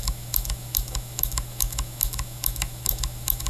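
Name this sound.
keyboard switch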